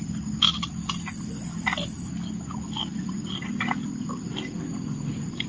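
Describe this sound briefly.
Steady high-pitched insect drone with scattered sharp clicks and taps of people eating snail curry, about a dozen through the stretch.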